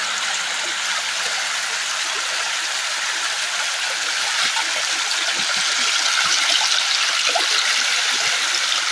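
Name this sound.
waterfall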